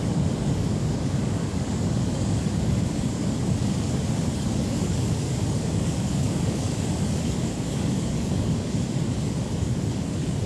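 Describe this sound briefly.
Heavy Pacific storm surf breaking among rocks and washing up a beach: a steady, low rumbling wash of noise with no single wave crash standing out.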